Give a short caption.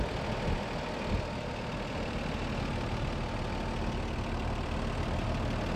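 1980 Toyota Land Cruiser's 2F 4.2-litre inline-six petrol engine idling steadily, heard up close from the open engine bay as it warms up after a cold start.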